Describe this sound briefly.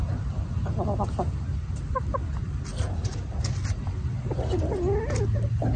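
Hens clucking softly.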